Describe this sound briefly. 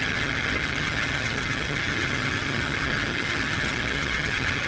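Steady underwater hiss with a faint low hum, as picked up by a submerged camera.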